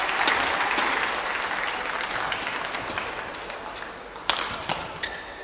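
Badminton rally: a few sharp racket strikes on the shuttlecock, the clearest two close together near the end, over steady crowd noise.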